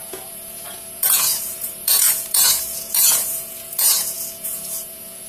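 Metal spatula scraping and stirring semiya (vermicelli) in a metal kadai as it roasts in a little ghee: about five short scrapes against the pan, starting about a second in.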